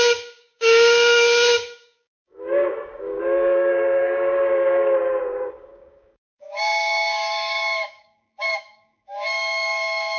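Several different steam locomotive whistles in turn. First come two short blasts. Then a single long, deeper blast sounds with several tones at once, and near the end a higher-pitched chime whistle sounds long, short, long.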